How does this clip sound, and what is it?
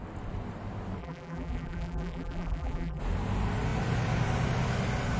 Sound effects > Vehicles
A bus passing by. The sound was recorded at Hervanta (Tampere, Finland). The sound was recorded using Google pixel 6a microphone. No extra gear was used and no editing was performed. The sound was recorded for further classification model development, with a goal to classify vehichles by sound.